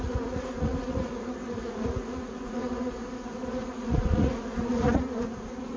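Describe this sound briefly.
Many honeybees buzzing at a hive entrance, a steady hum of wingbeats. Louder swells come as single bees fly close past the microphone.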